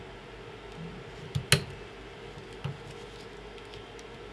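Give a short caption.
Small clicks and taps of hands handling a 3D printer's extruder cable harness and plastic parts.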